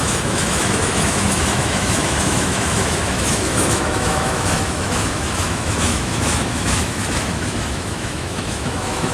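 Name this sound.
freight train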